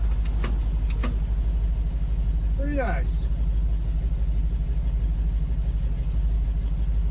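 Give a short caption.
1967 Chevy II Nova wagon's engine heard from inside the cabin, idling low and steady.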